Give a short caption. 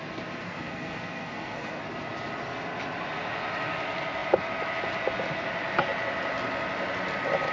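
HO scale model trains running on the layout: a steady whine of small electric motors and wheel noise on the track, growing a little louder.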